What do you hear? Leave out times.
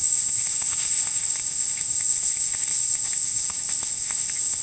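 Steady high-pitched insect drone in forest.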